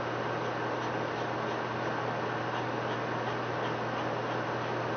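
Graphite pencil scratching on drawing paper in short, quick slanted strokes as pine needles are sketched. The strokes come in a quick run in the first two seconds, then sparser and fainter.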